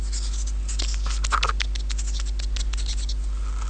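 Light scratching and small clicks of cosmetic pigment jars and makeup being handled at close range, over a steady low hum. The clicks bunch up in the first three seconds or so, then stop.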